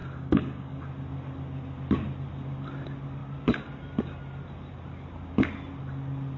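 A ball being hit back and forth between a person's hands and a dog's head: five short, sharp smacks, mostly about a second and a half apart, one of them weaker, over a low steady hum.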